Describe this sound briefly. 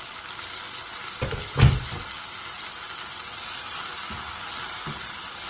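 Chicken pieces frying in oil with turmeric and chilli in a pot, a steady sizzle, with a splash of water just added to keep the spices from burning. A silicone spatula stirs them.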